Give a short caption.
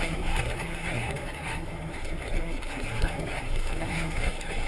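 Wind rushing over the microphone and a steady low road rumble of a motorcycle trailer at city road speed, with the Honda Gold Wing's engine hum faint underneath.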